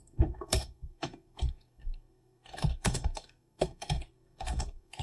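Typing on a computer keyboard: a few separate keystrokes, then quicker runs of keystrokes from about two and a half seconds in.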